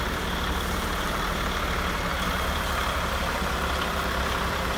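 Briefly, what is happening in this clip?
Radio-controlled model excavator and trucks running with a steady mechanical hum.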